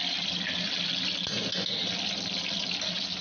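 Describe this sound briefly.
Ghee sizzling steadily as it melts in a hot kadhai, a continuous frying hiss, with a low steady hum beneath it.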